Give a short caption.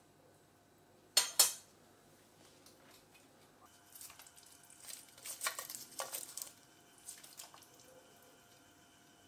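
Kitchen handling sounds.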